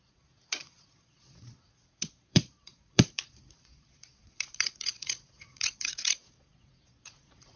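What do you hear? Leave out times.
Irregular sharp snaps, clicks and crackling of dry bamboo sticks and leaf litter being handled and broken.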